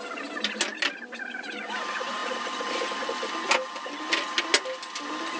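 A steady hum with a few sharp clicks and knocks as MIG welding gear is handled.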